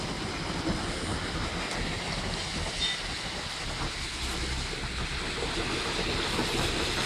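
Wind buffeting the microphone: a steady rushing rumble that grows a little louder near the end.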